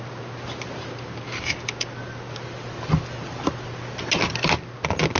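Metal tweezers and small modelling tools clicking and tapping on a hard workbench: a few faint ticks, then a quick run of sharp clicks about four seconds in, under a faint steady hum.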